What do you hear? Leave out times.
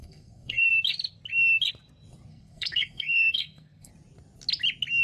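Ashy tailorbird (prenjak kepala merah) calling excitedly, its noisy agitated calling used as a lure sound for wild tailorbirds.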